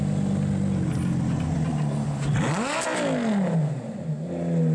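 Lamborghini Gallardo V10 with a Quicksilver exhaust running at low revs, blipped once about halfway through so its pitch rises sharply and falls back. It then settles into a steady low note as the car pulls away.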